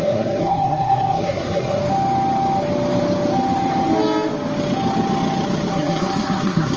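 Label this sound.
level crossing alarm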